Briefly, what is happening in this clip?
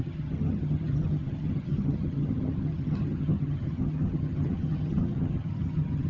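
Wind buffeting the microphone: a gusty low rumble that rises and falls throughout.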